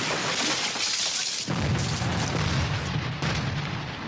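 Explosive charge blasting a rocky hillside: a loud rushing crash, then about two seconds in a deep rumbling boom as rock and dust are thrown up, with a sharp crack a second or so later.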